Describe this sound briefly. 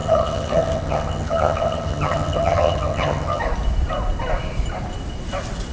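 Beagles baying in short, quickly repeated cries as they work a rabbit's scent through brush, with a low rumble underneath.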